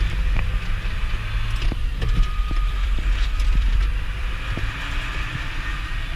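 Diesel tractor engine running, heard from inside the cab: a steady low rumble with scattered knocks and rattles. The engine note changes about two seconds in.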